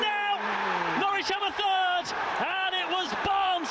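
A football commentator's voice calling a goalmouth scramble as the ball goes in, over crowd noise in the stadium.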